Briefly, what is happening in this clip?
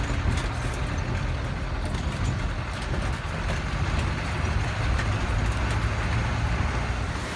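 Cabin noise inside a moving minibus: a heavy, steady engine and road rumble on a rough dirt track.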